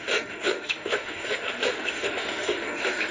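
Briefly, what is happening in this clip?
Close-miked wet chewing and lip-smacking of mouthfuls of curry and rice, a dense, irregular run of small wet clicks and smacks.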